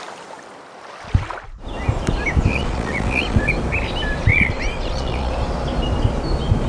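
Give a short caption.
Small birds chirping in short, scattered high calls over a low rumble of wind on the microphone.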